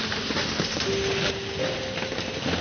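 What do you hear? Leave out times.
A metal spoon scraping and pressing a sticky sesame mixture across a steel plate, with faint clinks against the metal.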